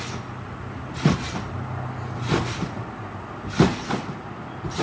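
A person bouncing on a trampoline: four thumps as he lands on the mat, about a second and a quarter apart.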